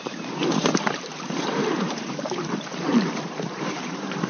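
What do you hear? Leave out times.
A small boat going over a log on a river: water sloshing around the hull.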